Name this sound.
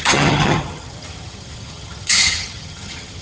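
cabinet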